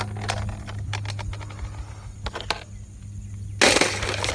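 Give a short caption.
Snail shells knocking against a metal basin as they are handled.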